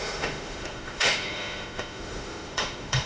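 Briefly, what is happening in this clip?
Clear acrylic stamp block tapping on a plastic ink pad as the stamp is inked.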